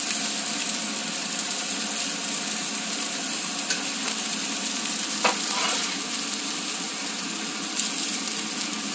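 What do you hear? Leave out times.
A thick, 30-day aged top sirloin steak searing in a hot pan, sizzling steadily with a few faint crackles.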